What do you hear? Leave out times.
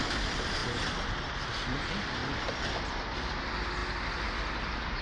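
Road traffic noise.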